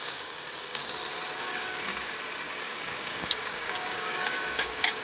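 Chopped shallots frying in hot sesame oil in a cast-iron Dutch oven, a steady sizzle, with a few light clicks from a garlic press being squeezed over the pot.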